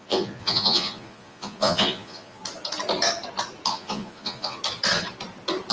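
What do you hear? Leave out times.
Computer keyboard typing: quick, irregular runs of keystrokes as a username and password are entered.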